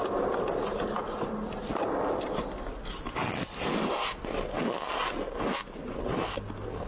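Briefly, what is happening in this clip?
A metal spoon scraping and digging into thick freezer frost: long stretches of gritty scraping broken by many sharp clicks as the frost breaks away.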